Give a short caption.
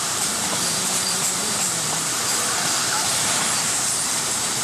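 Passenger train running along the track, heard from inside a coach at an open window: a steady loud rush of wheel and track noise.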